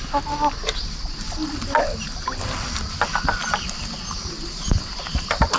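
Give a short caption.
Free-range chickens clucking on and off.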